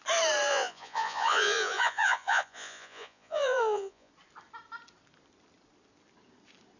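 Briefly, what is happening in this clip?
Chickens clucking and cackling.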